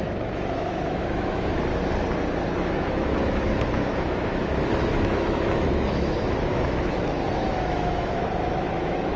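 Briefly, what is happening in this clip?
Onboard sound of a Sodi rental go-kart's engine at racing speed.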